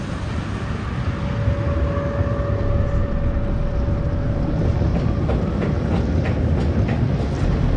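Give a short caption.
Siren Head's siren call, a distant siren-like wail.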